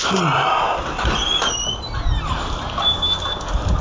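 A door being opened: a short low falling creak at the start, then a couple of sharp clicks and thin squeaks as it moves.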